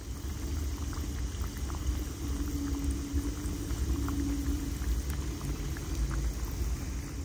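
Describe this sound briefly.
Chickpea falafel patties frying in a pan of hot oil over a wood fire, sizzling steadily, with a few short bird chirps and a low rumble underneath.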